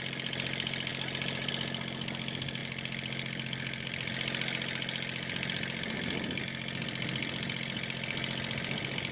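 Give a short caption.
Fishing boat's engine running steadily at a constant pitch, a low even drone with no change in speed.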